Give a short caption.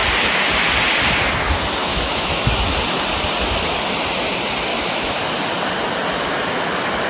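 Waterfall and stream water rushing steadily as an even hiss whose tone drifts slowly.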